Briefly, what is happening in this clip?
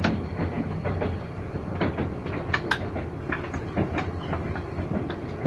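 Keisei Electric Railway commuter train running, heard from inside the car.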